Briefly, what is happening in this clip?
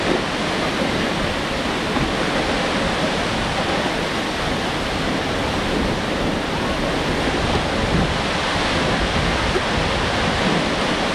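Aw-asen Falls, a 120-metre waterfall, pouring: a loud, steady rush of falling water.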